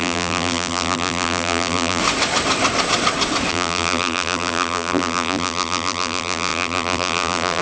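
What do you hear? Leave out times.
Passenger train coaches rolling at speed, wheels clattering steadily over the rail joints, heard from an open coach door.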